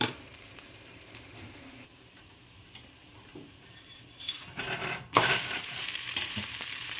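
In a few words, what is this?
sizzling batter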